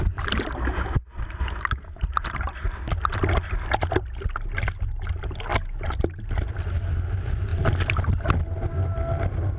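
Water sloshing and splashing around a slalom water ski as the skier is pulled up out of shallow water and starts skimming through the spray, over a constant low rumble of rushing water and wind.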